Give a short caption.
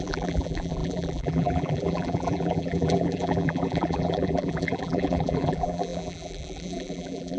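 A scuba diver's breathing heard underwater.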